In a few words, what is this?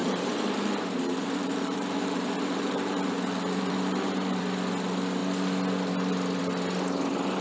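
lawn mower engine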